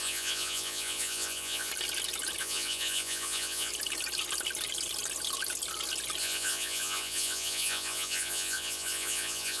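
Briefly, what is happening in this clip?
Aquarium water circulating: a steady trickle and splash of water, flecked with many tiny drips.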